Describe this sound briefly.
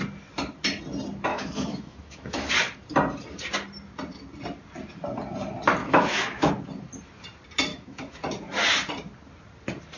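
Scattered clicks and knocks.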